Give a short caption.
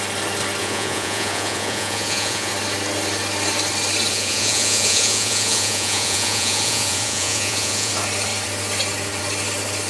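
Shimpo RK10 potter's wheel running at a steady speed with a constant low hum. Wet hands rub on the spinning stoneware clay.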